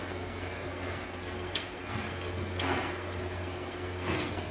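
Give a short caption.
Scattered clicks and knocks of metal parts being handled while the weighing machine's pole is bolted on with washers and nuts.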